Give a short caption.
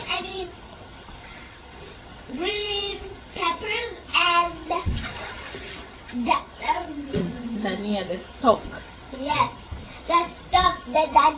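A young child's voice talking in short spurts.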